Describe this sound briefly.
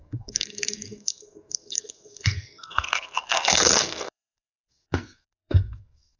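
Chef's knife cutting a tomato on a wooden cutting board: single knocks of the blade on the board with pauses between them.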